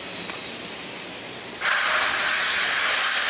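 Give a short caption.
Rotating stainless steel peanut coating pan running empty with a steady machine noise.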